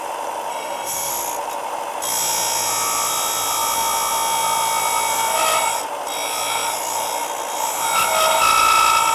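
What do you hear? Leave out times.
Half-horsepower Eastwood bench belt/disc sander running, with thick steel stock held against its 6-inch sanding disc to grind a bevel.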